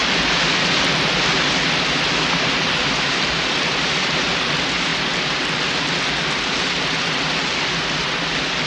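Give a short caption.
Large waterfall pouring in a steady, dense rush of falling water that eases slightly in loudness later on.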